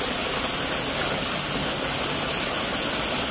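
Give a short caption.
Small rock garden waterfall splashing steadily into a shallow pool: an even, unbroken rush of falling water.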